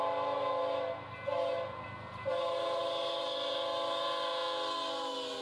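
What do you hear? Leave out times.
Union Pacific freight locomotive's air horn sounding a loud multi-note chord.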